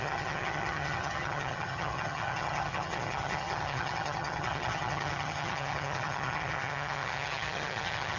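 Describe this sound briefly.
Loud, steady low rumble of the Mirage volcano show.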